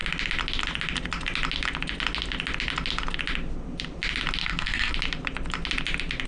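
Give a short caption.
Fast typing on an Extreme75 prototype mechanical keyboard fitted with KTT Strawberry linear switches and GMK Black Lotus keycaps: a dense run of key clacks.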